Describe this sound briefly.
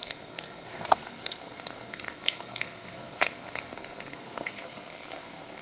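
Toy poodle puppies chewing treats: irregular small crunching clicks, some sharper than others, over a steady background hiss.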